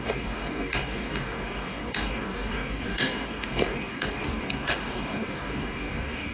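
A spoon clinking against a glass bowl, five light clinks spaced roughly a second apart, each with a brief ring, over a faint steady low hum.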